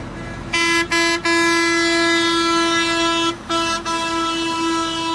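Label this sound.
fire truck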